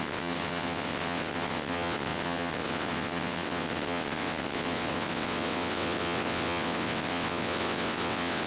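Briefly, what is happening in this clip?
Rushing water: a steady, unbroken noise.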